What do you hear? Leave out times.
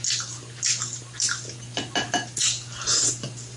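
A person chewing shrimp in butter sauce: soft, irregular wet mouth clicks and smacks, with fingers handling the food in the bowl.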